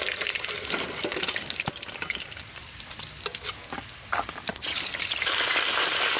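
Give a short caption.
Fish pieces deep-frying in hot oil in a black kadai.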